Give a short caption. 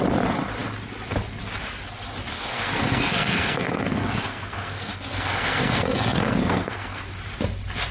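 A soapy sponge squeezed and kneaded in thick suds with gloved hands: wet squelching that swells and fades in three long squeezes, with the foam crackling.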